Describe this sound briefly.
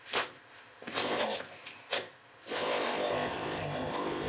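Johnson 15 hp outboard engine pull-started from cold with the choke out: several sharp pulls on the starter rope.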